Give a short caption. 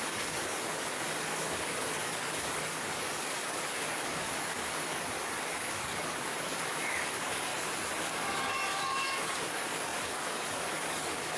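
Heavy rain pouring steadily.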